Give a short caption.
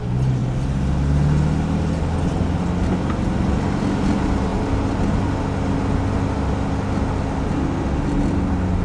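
Isuzu KB300's 3.0-litre four-cylinder turbo-diesel engine and stock exhaust under way, heard from beneath the truck. The engine note climbs and drops back several times as it accelerates and changes gear, with a faint high whistle rising with the revs.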